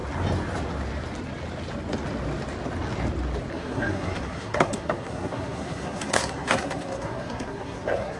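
Wind rumbling on the microphone, with a few sharp knocks in the second half.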